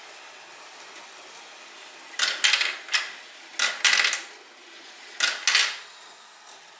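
Marbles running along a plastic rail marble run over a steady low background noise. Three bursts of sharp clattering, each doubled, come about two and a half, four and five and a half seconds in.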